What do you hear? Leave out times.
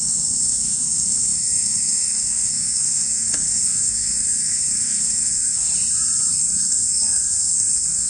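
Loud, steady, unbroken insect chorus with a high, shrill pitch. A few faint chirping calls come and go underneath.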